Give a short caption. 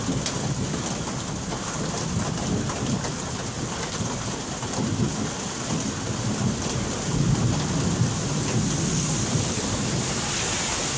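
Steady rain falling.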